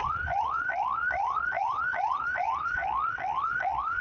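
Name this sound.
ambulance siren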